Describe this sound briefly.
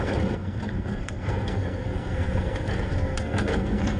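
CAT 320D hydraulic excavator's diesel engine running steadily under digging load, with a constant drone. Irregular sharp knocks and scrapes of the bucket and rock are heard over it as it digs into breccia stone.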